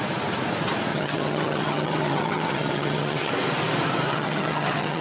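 Steady outdoor noise with a faint engine drone in the distance, slowly growing louder. A single click sounds about a second in, and a short high chirp comes near the end.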